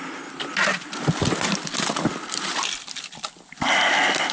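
Twigs snapping and branches scraping as someone pushes through dense, snow-laden spruce, heard as irregular sharp cracks, with a steadier brushing rush near the end.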